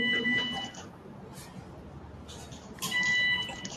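Electrosurgical generator's activation tone for bipolar diathermy, a steady high beep sounding twice: for about a second at the start and again for under a second near the end. Each beep marks the bipolar forceps being fired to coagulate tissue.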